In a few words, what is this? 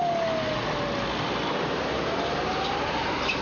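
bus horn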